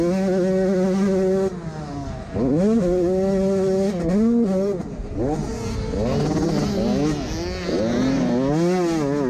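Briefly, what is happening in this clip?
An 85cc two-stroke motocross bike's engine, heard from the rider's helmet, revving hard and rising in pitch through the gears.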